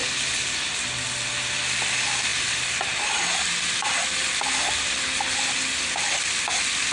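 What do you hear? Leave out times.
Ground meat sizzling in a cast iron pot as diced onions are scraped in off a wooden cutting board with a knife.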